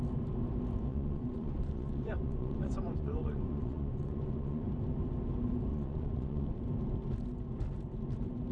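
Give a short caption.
Steady road and engine noise inside a car driving along a highway.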